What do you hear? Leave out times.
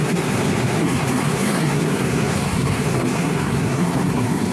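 Continuous rumble of a moving becak ride, heard from the passenger seat.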